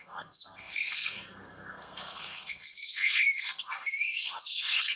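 Long-tailed macaque screaming: shrill, high-pitched cries repeated in quick succession, easing off briefly in the middle and then coming back loud.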